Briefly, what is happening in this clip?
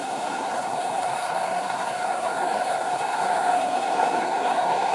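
DoAll 3613-20 36-inch three-wheel vertical bandsaw running steadily, its drive turning the band wheels and blade at a speed turned down on the variable-speed rheostat control. A steady machine hum with several even tones.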